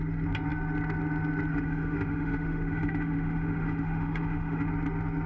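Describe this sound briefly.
Rally-prepared Ford Fiesta ST's engine running steadily at cruising speed, heard from inside the caged cabin.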